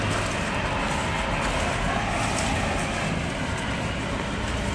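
Steady rumble of road traffic, an even wash of noise with no distinct events.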